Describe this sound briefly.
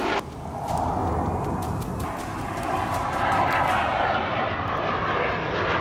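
Low-flying Navy EA-18G Growler jets, engine roar passing close overhead. It is heard in edited clips.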